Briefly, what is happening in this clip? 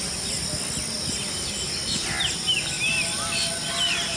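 Birds chirping in short rising-and-falling calls over a steady high insect drone and a low outdoor rumble.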